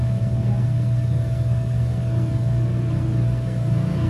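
A steady low hum with a faint, thin steady tone above it, unchanging throughout.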